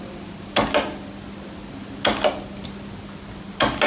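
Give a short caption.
Keys clicking on a Commodore PET 3032 keyboard.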